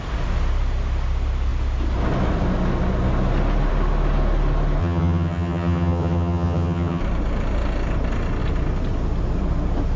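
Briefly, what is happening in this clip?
Fishing boat's engine running with a steady rushing noise over it.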